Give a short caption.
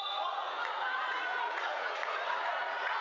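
Basketball game in a sports hall: the ball bouncing on the court under a steady mix of players' and spectators' voices calling out.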